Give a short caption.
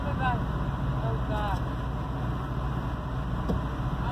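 A car engine idling: a steady low hum throughout, with faint, indistinct voices over it now and then.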